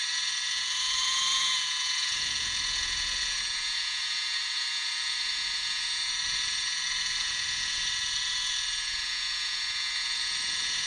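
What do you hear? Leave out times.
RC model helicopter's motor and rotor: a faint falling whine as it winds down.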